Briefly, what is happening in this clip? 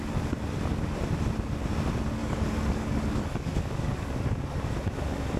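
Heavy wind noise on the microphone from riding at speed, with the BMW R1250GS Adventure's boxer-twin engine running steadily underneath through its Akrapovic exhaust.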